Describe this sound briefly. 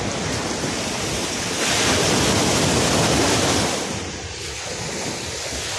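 Small sea waves breaking and washing up a sandy beach, with wind buffeting the microphone.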